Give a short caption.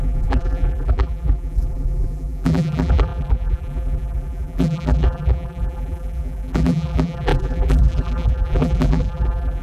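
Starmine fireworks barrage.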